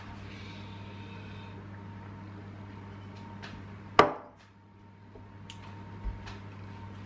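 A beer glass set down on a table with a single sharp knock about four seconds in, over a steady low hum. A few faint taps come before and after it.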